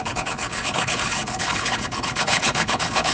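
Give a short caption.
Fast, even back-and-forth strokes of a small hand abrasive tool against a hollow 14kt gold bangle, smoothing the repaired area.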